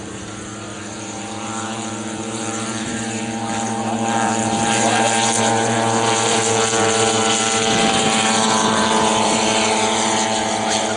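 Large radio-controlled model DC-3 Dakota's twin propeller engines at full power on its take-off run. A steady, many-toned drone grows louder as the plane rolls past and lifts off, then fades as it climbs away.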